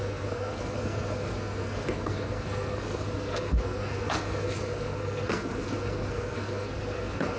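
Steady low electric motor hum, with a few scattered sharp clicks and one dull thump about three seconds in, from handling a large thin sheet of roti dough on a worktable.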